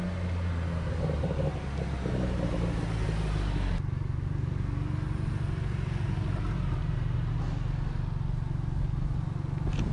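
Engines of Vanderhall three-wheeled roadsters. First a car's engine is revving and shifting in pitch as it pulls away past the curb. About four seconds in, the sound changes abruptly to a steady low engine idle.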